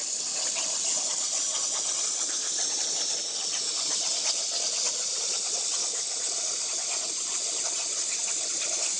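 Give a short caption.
CNC plasma torch cutting 3/4-inch steel plate over a water table: a loud, steady high-pitched hiss of the plasma arc.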